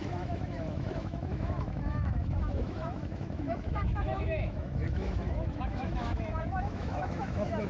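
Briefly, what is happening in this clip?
Indistinct voices of several people talking and calling out in the background, over a steady low rush of wind on the microphone.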